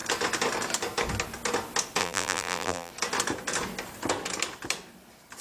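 Rapid, irregular clicking and clattering of hard plastic as a dishwasher detergent dispenser is worked and pressed into the door panel, its locating teeth not yet fully snapped in. The clicking thins out and grows quieter near the end.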